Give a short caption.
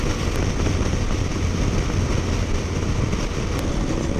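Heavy wind buffeting on a helmet-mounted camera microphone while riding a motorcycle at highway speed: a steady low rumble with the bike's running noise beneath it.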